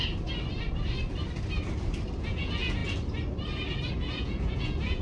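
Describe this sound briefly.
A flock of small aviary birds chirping and twittering over one another in quick repeated notes, over a steady low rumble.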